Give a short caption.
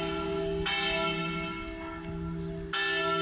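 Large bronze church bell, tuned to E slightly sharp and cast by Giovanni Battista De Poli in 1921, swung in the Friulian style.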